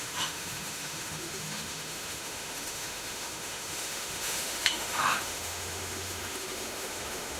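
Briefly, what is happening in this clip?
Meat and chopped tomatoes frying in a metal pot over a wood fire, with a spoon scraping and clinking against the pot as they are stirred.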